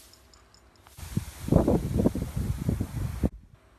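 Wind rumbling and buffeting on the microphone for about two seconds, cutting in and out abruptly.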